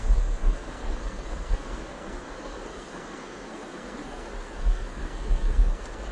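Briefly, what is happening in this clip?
Fast river water rushing over a shallow, rocky riffle, a steady hiss of current.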